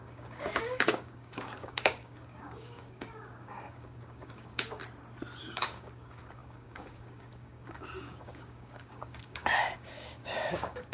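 Short, sharp breaths and air blown through pursed lips from people whose mouths are burning from an extremely hot chili lollipop, with low muttering about nine and a half seconds in. A steady low hum runs underneath.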